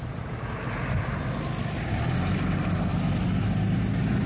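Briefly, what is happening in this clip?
Road traffic: a vehicle driving past.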